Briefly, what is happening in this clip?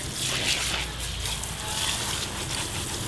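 Water from a handheld shower head spraying onto wet hair and splashing into a shampoo basin as the hair is rinsed.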